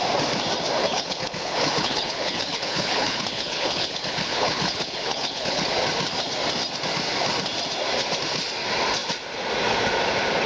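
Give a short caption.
Passenger train behind a ChS7 electric locomotive running past close by: a continuous loud rolling rumble, with the wheels clacking over the rail joints.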